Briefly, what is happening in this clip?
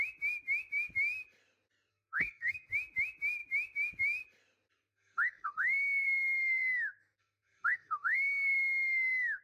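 A person whistling training phrases for parrots to copy. It starts with short rising chirps in twos and threes, moves to quick runs of rising notes.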